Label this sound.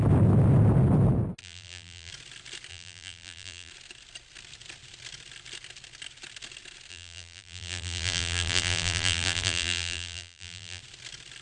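LEGO bricks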